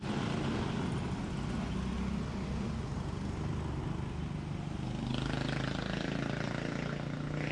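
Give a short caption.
Street traffic dominated by small motorcycle engines.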